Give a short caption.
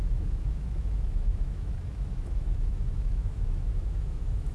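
Steady low rumble of a car being driven on city streets, heard from the car itself.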